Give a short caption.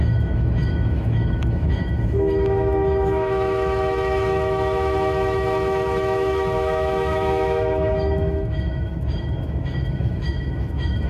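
Diesel locomotive's multi-note air horn sounding long, long, short, long: the standard warning for a grade crossing ahead. The diesel engine rumbles underneath.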